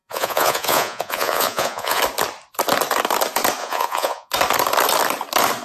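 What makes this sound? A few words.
plastic toys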